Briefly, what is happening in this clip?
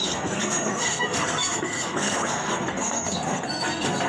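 Heavy diesel machinery on the move: a bulldozer's steel crawler tracks clank and squeal without a break over the running engines.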